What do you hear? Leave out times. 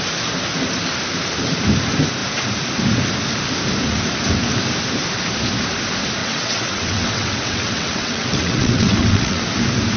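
Steady hiss of rain.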